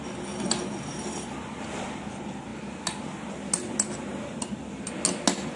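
A metal spoon stirring cucumber and raw mango pieces in salted water inside a glass jar, clinking against the glass. There is one clink about half a second in, then a run of sharp clinks in the second half.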